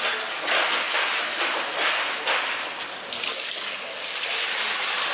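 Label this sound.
hose water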